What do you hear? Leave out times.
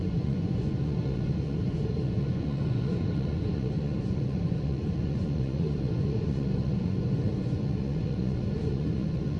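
Jet airliner cabin noise by the wing during the climb after takeoff: the engines and rushing air make a loud, steady roar, with a faint high whine over it.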